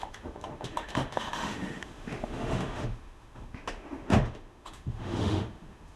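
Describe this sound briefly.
Cardboard laptop box being opened by hand and its packed contents pulled out: a string of knocks and taps with scraping, rustling stretches of cardboard and wrapping.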